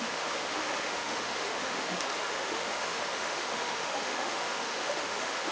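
Shallow, stony mountain river running over rocks: a steady, even noise of flowing water.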